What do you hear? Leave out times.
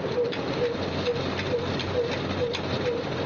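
Belt-driven rice huller running under load.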